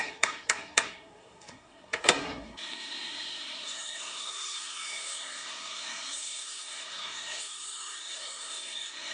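Quick light taps on a table saw's rip fence, about four a second, nudging it over slightly, then one loud knock. After that a table saw runs steadily, ripping a thin strip of 1/4-inch plywood for a sled runner as it is fed through with a push block.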